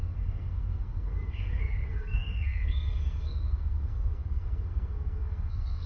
Holt County Park, Edgefield Hill, Holt - Holt County Park
Holt Country Park is set in 100 acres of mixed woodland. Bird noise, distant traffic rumble, aircraft passes overhead.
Recorded with a Zoom H1n with 2 Clippy EM272 mics arranged in spaced AB.